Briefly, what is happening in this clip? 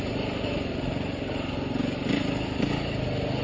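KTM enduro dirt bike engine running under way, its pitch rising and falling as the throttle is opened and closed, with knocks and clatter from the bike riding over rough ground.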